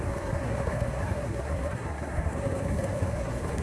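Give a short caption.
Motorized-bicycle chopper's engine, fitted with a fiber-packed muffler, running under way as the bike gathers speed.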